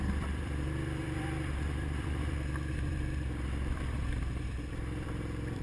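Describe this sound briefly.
Motorcycle engine running under way on a dirt road, its pitch rising and falling as the rider changes speed.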